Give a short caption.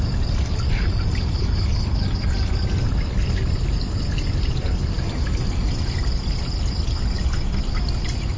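Water pouring and trickling steadily into a tarpaulin tank. A thin, steady, pulsing high tone runs beneath it.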